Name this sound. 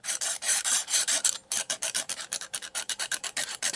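scrubbing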